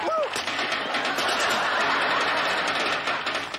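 Studio audience laughter, a big laugh that swells and then fades near the end.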